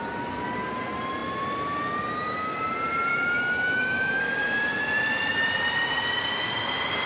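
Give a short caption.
Jet engine spooling up: a turbine whine with several overtones rises steadily in pitch over a rushing noise and slowly grows louder.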